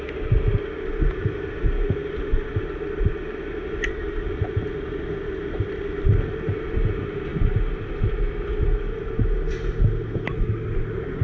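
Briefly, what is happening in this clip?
Heavy rotator wrecker's diesel engine running steadily to drive the boom hydraulics, with irregular low thuds and a few light clicks over it.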